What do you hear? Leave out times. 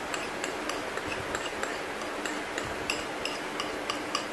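Light, scattered clinks and scrapes of a utensil against a ceramic mixing bowl as thick chocolate batter is scraped out into a ramekin.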